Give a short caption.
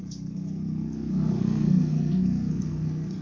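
A motor vehicle going past.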